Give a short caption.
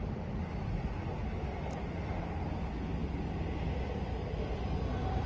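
Class 66 diesel freight locomotive approaching with a steady low rumble.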